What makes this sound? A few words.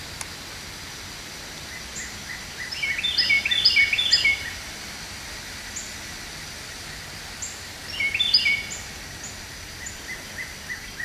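bird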